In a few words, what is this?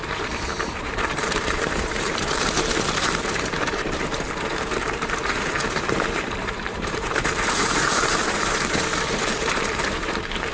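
wind noise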